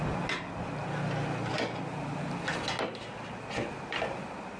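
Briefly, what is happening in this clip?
About ten sharp clicks and taps at irregular intervals: a flat straight-edge blade knocking and catching against a dryer's sheet-metal front panel as it is worked into the panel gap to push down the retaining tang.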